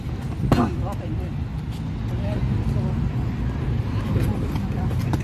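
Two sharp smacks of strikes landing on padded focus mitts, the second coming under a second after the first, over a steady low rumble of road traffic.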